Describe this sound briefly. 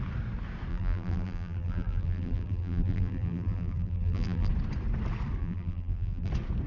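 A mountain bike being ridden along a dirt trail, heard from a camera on the bike or rider: wind buffeting the microphone over a steady rumble of tyres, with scattered sharp clacks and knocks as the bike rattles over bumps.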